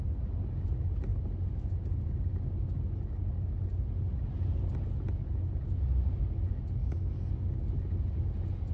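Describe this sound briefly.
Steady low rumble of engine and tyre noise from a vehicle driving along the highway, heard from inside the cabin, with a faint steady hum over it.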